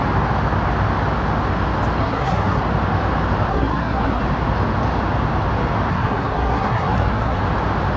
Jasper Hwy, Hardeeville, SC, USA - South Carolina Welcome Center Parking Lot
A recording taken in the parking lot of the South Carolina welcome center/rest stop. The recorder was positioned so that the highway was to the left of the recorder. Some minor processing was done in post.
[Tascam Dr-100mkiii, on-board uni mics]